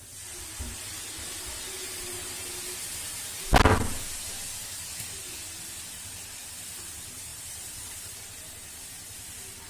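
Milk poured into grated carrots frying in hot ghee, hissing and sizzling steadily in the pan, with one loud thump about four seconds in.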